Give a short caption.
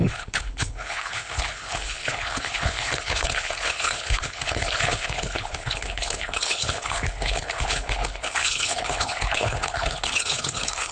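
Wire balloon whisk beating butter and peanut butter in a glass mixing bowl: continuous fast scraping and clicking of wire against glass.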